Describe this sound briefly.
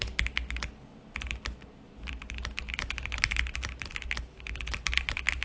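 Typing on an OwLab Voice65 custom mechanical keyboard with lubed and filmed Alpaca linear switches, a polycarbonate plate and PBT Cherry-profile keycaps, with a mousepad under the board. It is a continuous run of keystrokes broken by a few short pauses.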